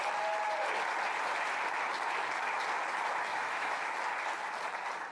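Audience applause, clapping steadily and then fading out near the end.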